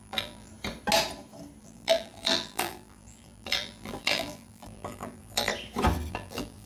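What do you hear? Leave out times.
Steel combination wrench clinking and knocking against a nut and the surrounding cast-iron engine parts of a Farmall Cub tractor, a string of irregular sharp metallic clicks.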